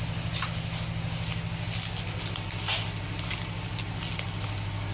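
Kite-string reel spool spinning by hand: a steady low hum with scattered light clicks and rattles.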